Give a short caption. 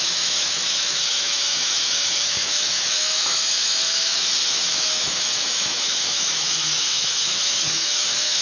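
Angle grinder running steadily with a red abrasive disc sanding a finned metal camera housing: a continuous hiss of abrasion over the motor's whine, which wavers slightly in pitch.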